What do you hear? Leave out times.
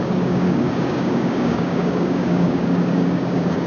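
Outboard-powered sport boats running at speed through choppy water: a steady multi-engine outboard hum over rushing water and hull spray.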